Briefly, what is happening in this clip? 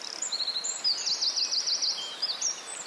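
Bananaquit singing: high, rapid buzzy trills in short repeated phrases.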